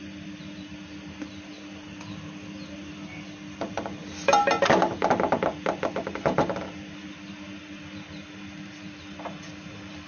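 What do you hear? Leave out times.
Kitchen clatter.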